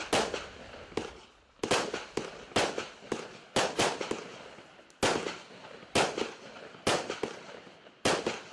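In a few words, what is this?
fireworks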